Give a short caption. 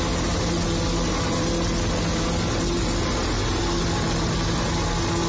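Fortschritt E-281 self-propelled forage harvester running steadily under load while chopping maize, heard from inside the cab: an unbroken engine and machinery drone with a few constant tones.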